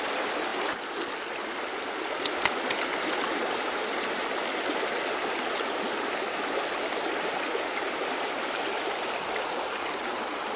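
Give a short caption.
Shallow, rocky river running over stones and riffles: a steady rush of water.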